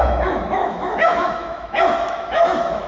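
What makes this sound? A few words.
dog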